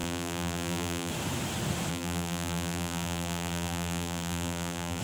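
Steady wind blowing through palm trees: an even rushing noise with a flickering low rumble underneath.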